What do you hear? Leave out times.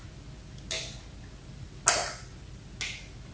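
Small plastic Barbie DreamCamper toy cups being set down on the toy's plastic picnic table.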